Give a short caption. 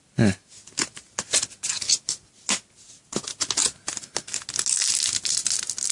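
A trading-card booster pack's wrapper crinkling and tearing open.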